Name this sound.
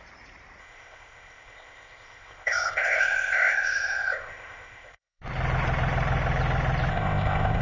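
rooster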